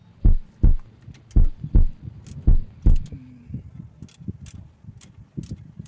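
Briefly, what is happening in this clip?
Metal hand-tool work on the bolts of a steel transmission support.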